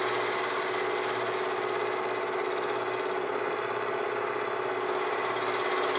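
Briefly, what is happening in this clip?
Milling machine taking a light cut across the face of a cast-iron lathe part with an end mill, a steady mechanical grinding over the spindle's running.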